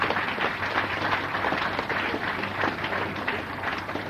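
Audience applauding: a dense clatter of many hands clapping that eases off near the end.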